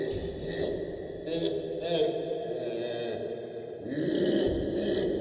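A low, chant-like vocal with wavering, gliding pitch and no steady beat.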